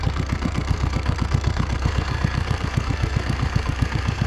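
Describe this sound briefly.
Lombardini Tipo 520 single-cylinder marine engine running steadily, its firing beating evenly without change in speed, with a few faint clicks over it.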